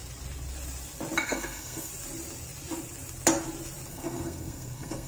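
Steel ladle stirring and scraping fried tomatoes and rasam powder in an iron kadai, with a light sizzle of frying. There are a few knocks of the ladle on the pan, and one sharp clink about three seconds in.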